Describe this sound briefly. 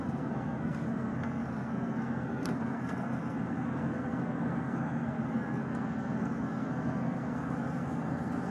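Route bus's diesel engine running, a steady low hum heard from inside the passenger cabin.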